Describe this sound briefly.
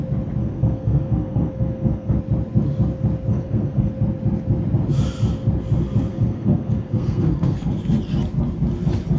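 Passenger train heard from inside the carriage while it runs at speed: a steady low rumble with fast, continuous clatter of the wheels over rail joints and switches.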